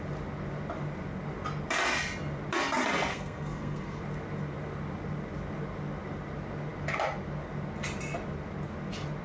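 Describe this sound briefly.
Stainless steel cooking pots and a utensil knocking and clattering on a gas stove: a few sharp knocks.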